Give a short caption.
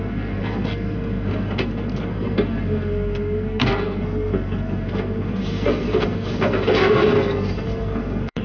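Hyundai HX85A mini excavator's diesel engine running steadily under load, with scattered clanks and knocks of the bucket working in rocky soil.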